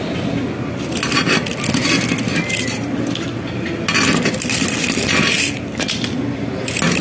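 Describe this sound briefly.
Old aluminium winding wire being pulled out of the steel stator slots of a 1/2 hp WEG pump motor.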